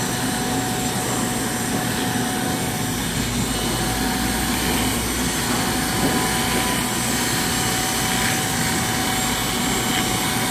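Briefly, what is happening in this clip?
Corded electric hair clippers running with a steady hum, cutting hair clipper-over-comb to taper a haircut.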